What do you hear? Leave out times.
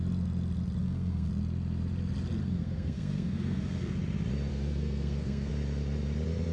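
BMW S1000RR sport bike's inline-four engine idling steadily.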